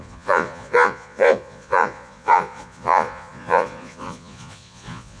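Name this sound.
dog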